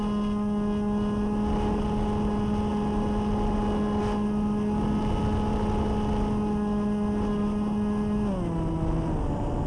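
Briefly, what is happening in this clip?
Brushless electric motor and propeller of an RC flying wing, heard from the on-board camera, whining at a steady pitch.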